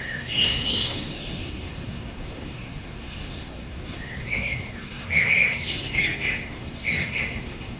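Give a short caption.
Forest songbirds singing: a string of short, high, varied phrases and chirps, coming and going with brief quiet gaps between them.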